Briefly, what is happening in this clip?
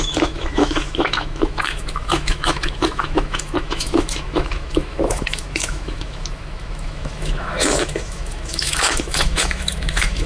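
Close-miked eating of soy-sauce-marinated shrimp: biting and chewing, with wet mouth noises and a dense, continuous run of clicks and crackles.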